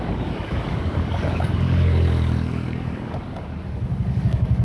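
A motor engine running steadily, its low hum strongest about two seconds in, then turning into a pulsing low rumble near the end.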